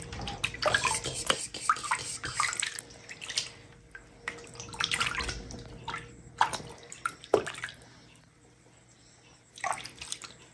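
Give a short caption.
Water splashing and sloshing in a sink in short bursts with quiet gaps as a tiny kitten is washed by hand.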